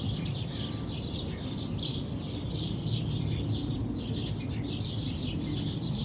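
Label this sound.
birds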